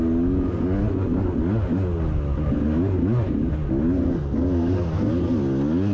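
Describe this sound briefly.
Two-stroke dirt bike engine revving up and down while being ridden, its pitch rising and falling with each throttle change.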